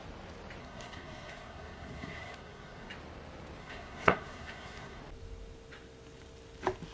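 Knife cutting a steamed bean curd skin roll into pieces on a plastic cutting board: quiet cuts with a few sharp taps of the blade on the board, the loudest about four and a half seconds in and another near the end.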